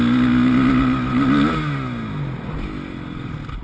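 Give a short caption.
Dirt bike engine revving, its pitch rising and falling several times as the rider rides along the motocross track.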